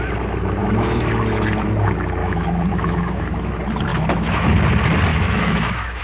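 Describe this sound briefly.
Motorboat engine running.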